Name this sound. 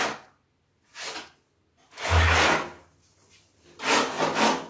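trowel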